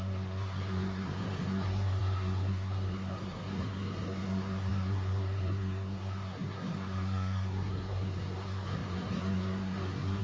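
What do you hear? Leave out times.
Massey Ferguson 2605H tractor's engine running steadily as it pulls a Woods finish mower through grass, a constant low hum.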